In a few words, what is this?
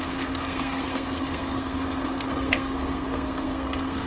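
boiling soup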